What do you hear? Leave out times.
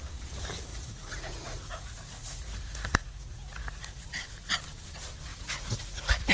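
German shorthaired pointer puppies playing in long grass: panting, with scattered rustles and scuffles as they tumble and chase, under a steady low rumble.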